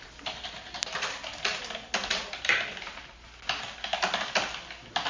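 Typing on computer keyboards: irregular runs of key clicks with short pauses between them.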